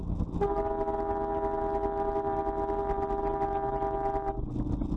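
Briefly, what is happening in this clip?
Truck air horn blown in a series of long blasts.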